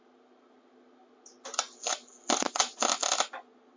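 MIG welder tacking the extension onto a motorcycle kickstand: five or so short spurts of arc crackle with brief gaps between them, starting about one and a half seconds in and stopping about half a second before the end.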